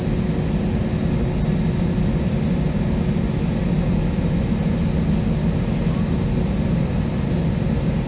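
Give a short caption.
Airbus A320-232's IAE V2500 turbofan engines at idle, heard from inside the cabin: a steady low drone with a thin constant hum over it.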